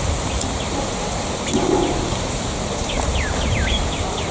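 Birds chirping over quiet outdoor background noise: scattered short, falling chirps, most of them in the second half, with two sharp clicks, one about one and a half seconds in and one near the end.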